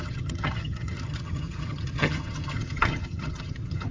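Wet fishing net being hauled by hand into a wooden outrigger boat: water dripping and splashing off the net, with rustling and scattered knocks, the sharpest about two and a half seconds in, over a steady low rumble.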